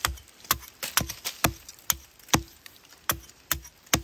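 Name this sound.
knocking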